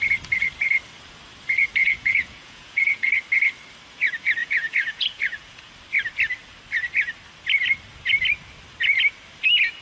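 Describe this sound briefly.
Computer keyboard typing.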